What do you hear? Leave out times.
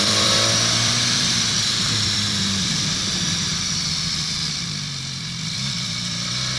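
A vehicle's engine pulling along under a steady rush of wind.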